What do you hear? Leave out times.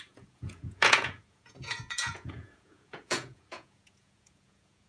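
Small tools being handled on a workbench: a flux dispensing pen is set down and a soldering iron picked up, making a handful of clicks, knocks and scrapes.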